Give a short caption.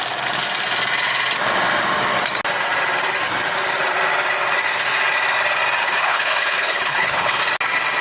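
Wood lathe running while a hand-held turning tool cuts into the spinning wooden blank: a steady scraping hiss of the cut over faint steady tones from the machine.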